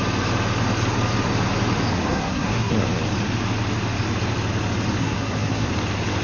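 Minibus engine idling with a steady, low, even hum.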